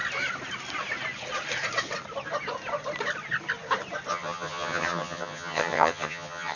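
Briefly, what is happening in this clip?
A flock of Kadaknath chickens clucking continuously, many birds calling over one another at once.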